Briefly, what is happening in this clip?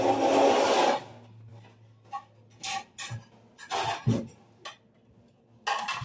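Rough rubbing and scraping noises in several bursts.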